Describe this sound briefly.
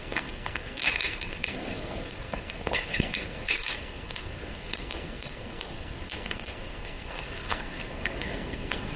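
Talon adhesive rubber-texture grip wrap being handled and pressed around a pistol's polymer grip.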